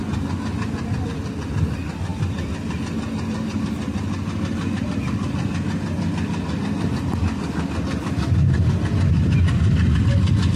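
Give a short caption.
Distant WDM3A ALCO diesel locomotive (16-cylinder ALCO 251 engine) running as it approaches, a low hum growing gradually louder.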